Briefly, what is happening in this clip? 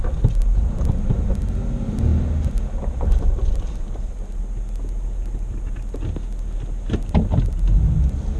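A vehicle driving slowly along a rough dirt road: steady low engine and road rumble, with scattered small knocks and clicks as it goes over the uneven surface.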